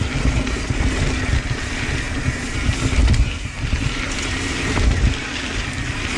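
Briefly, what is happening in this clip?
Santa Cruz Tallboy mountain bike descending a dirt trail.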